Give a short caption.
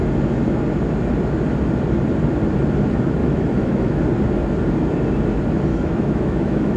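Amtrak passenger train standing at the platform, giving a steady rumbling hum with a few faint steady whine tones above it, unchanging throughout.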